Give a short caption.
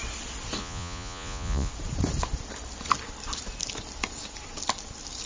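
A jet of water spraying and pattering on grass and on a German Shepherd as it lunges and snaps at the spray.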